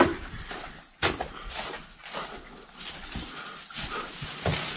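Rustling and shuffling in barn straw, with a few sharp knocks: one just after the start, one about a second in and a smaller one near the end.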